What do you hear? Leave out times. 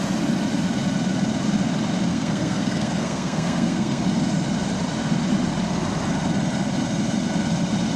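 Airbus H145 helicopter running on the helipad with its rotor turning: a steady whine from its twin turboshaft engines at several pitches over a dense rotor hum, held at ground run before lift-off.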